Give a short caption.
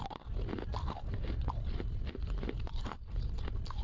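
Chunk of Chinese loess clay being bitten and chewed close to a clip-on microphone: dense crunching and gritty grinding.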